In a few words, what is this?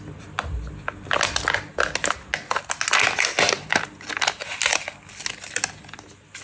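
foil packaging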